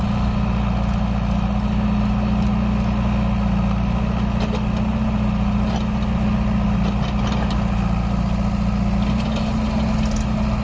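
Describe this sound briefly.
Diesel engines of a Mahindra 575 DI tractor and a JCB 3DX backhoe loader running steadily at close range.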